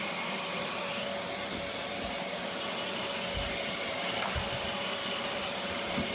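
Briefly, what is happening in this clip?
Vacuum cleaner running steadily, a constant hum with a high whine. A miniature schnauzer barks and growls at it in short bursts, several times, with a few knocks as the dog strikes the cleaner head.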